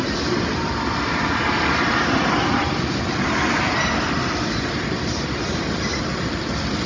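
Freight train of tank cars rolling past, a steady rumble of wheels on rail.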